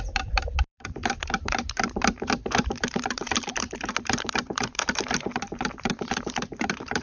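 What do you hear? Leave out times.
Metal spoon beating duck eggs in a bowl.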